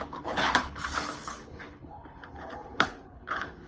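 Vinyl herringbone flooring planks and plastic cutting templates slid, lifted and set down by hand on the floor. A quick cluster of clacks and scuffs comes about half a second in, then a few separate sharp taps.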